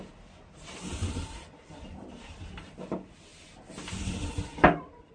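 Two swishing, rubbing strokes of a thin rolling pin rolling out hand-made baklava pastry sheets, followed by one sharp tap near the end.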